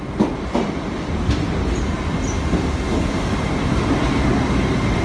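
LNER Azuma high-speed train drawing slowly into the platform, its running noise growing as it nears. There are a couple of sharp clicks about half a second and just under a second in, and a thin steady whine comes up in the second half.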